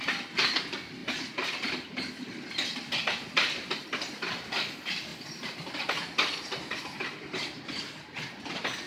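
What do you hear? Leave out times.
Freight train wagons (boxcars and covered grain hoppers) rolling past, their steel wheels clattering over the rail joints in a continuous, irregular stream of clicks and knocks over a steady rumble.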